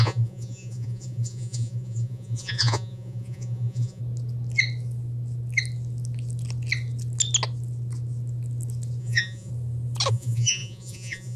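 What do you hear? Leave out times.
Capuchin monkeys giving short high-pitched chirps and squeaks, scattered irregularly, about twenty in all, over a steady low hum.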